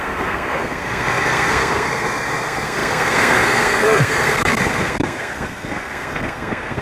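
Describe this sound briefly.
Wind rushing over a bicycle-mounted camera's microphone while riding in traffic, mixed with the running engine of a bus ahead and nearby cars. The rush swells and fades a couple of times.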